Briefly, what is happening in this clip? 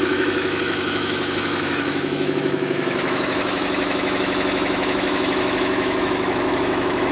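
OMC 3.0 four-cylinder sterndrive boat engine idling steadily out of the water, its outdrive fed by a garden hose.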